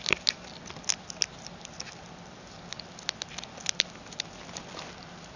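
Hedgehog eating worms from a dish: irregular small crunchy clicks of chewing and picking at the food, in scattered clusters.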